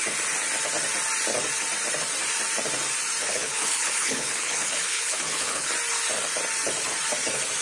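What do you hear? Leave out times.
Handheld electric mixer running steadily, its beaters working flour into thick cake batter in a stainless steel bowl and knocking against the bowl now and then.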